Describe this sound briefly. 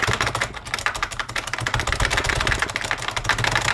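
Computer keyboard keys hammered in a fast, continuous clatter of clicks.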